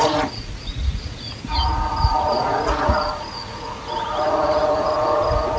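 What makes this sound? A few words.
RC boat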